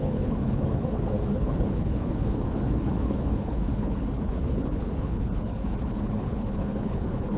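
Steady low rumble of passing highway traffic, heavy trucks among it.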